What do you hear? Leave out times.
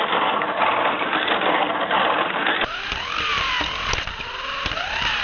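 Slot car's small electric motor buzzing and its pickup rattling in the track slot as it laps.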